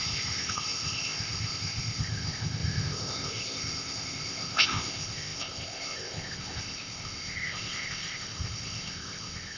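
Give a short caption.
Steady high-pitched pulsing chirring of insects from the swamp vegetation.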